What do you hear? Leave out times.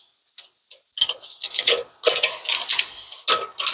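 Screwdriver prying at a rear brake pad and its spring clip in a caliper bracket.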